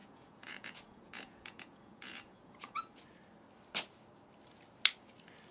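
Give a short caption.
Wine cork squeaking against the glass neck as it is twisted out of the bottle with the large blade of a Victorinox pocket knife.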